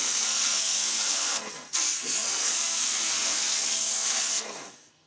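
Pressure-washer gun with a flexible swivel nozzle spraying water into a wheel and around the brake caliper, in a steady hiss. There are two sprays: one of about two seconds, a brief break, then one of about two and a half seconds that stops about four and a half seconds in. A faint steady hum under the spray sags each time the trigger is let go.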